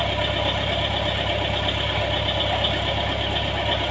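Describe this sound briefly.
Small crawler bulldozer's diesel engine running steadily under work. A few short sharp knocks come through.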